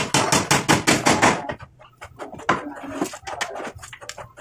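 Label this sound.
hammer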